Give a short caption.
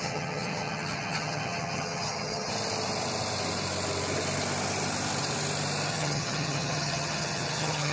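Sonalika tractor's diesel engine working under load, hauling a loaded trolley through heaped soft earth. Its pitch keeps rising and falling as the engine speed changes.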